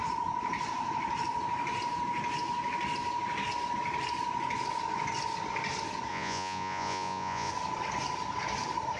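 YC 1100 die cutter running: a rhythmic mechanical clatter from its feed-and-cut cycle at about two strokes a second. A steady high whine runs under it and cuts off about nine seconds in.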